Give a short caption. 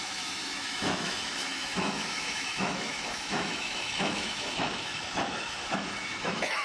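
GWR steam locomotive pulling away: a steady hiss of steam.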